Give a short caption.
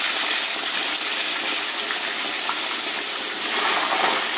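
Chunks of lamb being dropped into very hot cottonseed oil in a cast-iron kazan: the oil sizzles hard and steadily as the meat sears over a high fire, swelling briefly a couple of times as more pieces go in.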